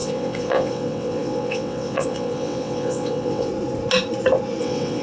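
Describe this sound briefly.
Wooden spoon stirring a thick, creamy gnocchi and chicken mixture in an enamel pot: soft squelching with about seven light taps of the spoon against the pot, over a faint steady hum.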